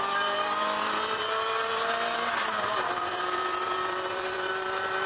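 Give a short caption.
A 1999 Mazda MX-5 Miata race car's 1.8-litre four-cylinder engine is heard from inside the stripped cabin, pulling hard with its pitch rising steadily.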